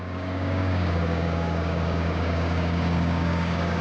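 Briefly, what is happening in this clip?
Heavy fire-service water tanker's diesel engine idling.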